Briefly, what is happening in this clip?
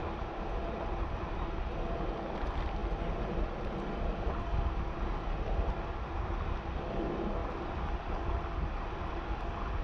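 Wind buffeting an action camera's microphone and bicycle tyres rolling on asphalt while riding: a steady, deep rushing noise.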